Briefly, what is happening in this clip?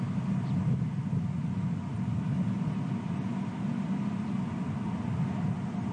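Steady low rumble of outdoor background noise picked up by the nest-cam microphone, even throughout with no distinct calls or knocks.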